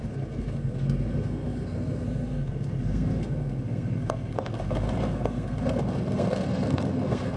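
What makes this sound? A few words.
truck engine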